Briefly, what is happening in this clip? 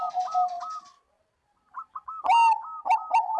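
Bangkok-bred zebra dove (perkutut) singing: phrase after phrase of rapid staccato cooing notes.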